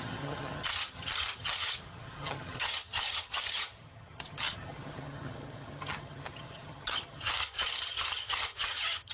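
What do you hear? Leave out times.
Impact wrench run in short bursts on the strut's top hat center nut to break it loose.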